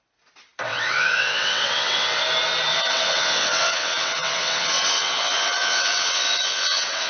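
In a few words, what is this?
miter saw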